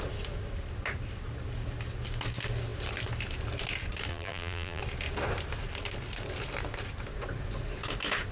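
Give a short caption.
Hands snapping and crushing blocks of Nexo chalk.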